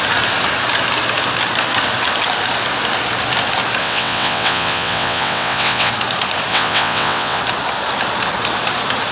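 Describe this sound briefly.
N scale model trains running on Kato Unitrack: a steady fine rattle and hiss of small metal wheels rolling on the rails, broken by many light clicks and ticks.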